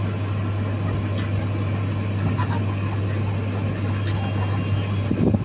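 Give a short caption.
A steady low hum, like a motor running, with scattered small taps and clicks as ducks and chickens peck at food in trays and bowls.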